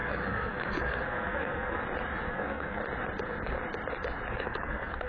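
Bicycle ridden over a snowy, rutted dirt track: a steady rush of tyres on snow and wind, with sharp irregular rattling clicks from the bike that become more frequent in the second half.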